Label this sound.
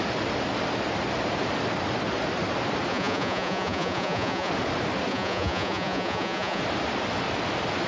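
ambient noise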